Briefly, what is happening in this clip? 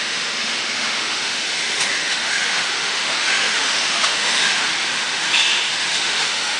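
Street noise: a steady hum of traffic around a roadside stall.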